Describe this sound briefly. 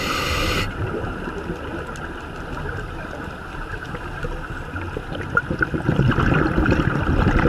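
Scuba diver breathing through a regulator underwater.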